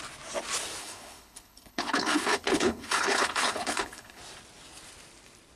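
Steel tool holder being worked loose and lifted off a quick-change toolpost: a click, then about two seconds of metal clattering and scraping.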